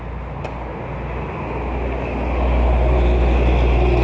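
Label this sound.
vehicle engine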